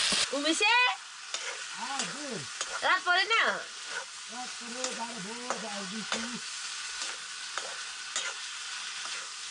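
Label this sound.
frying food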